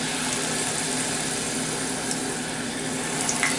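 Batter-coated mushroom pieces deep-frying in hot oil: a steady sizzling hiss with a few faint crackles.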